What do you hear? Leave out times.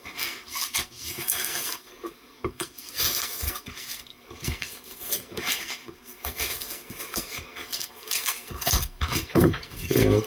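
Hobby knife cutting painted foam board on a cutting mat: short scratchy strokes of the blade through the board, stopping and starting.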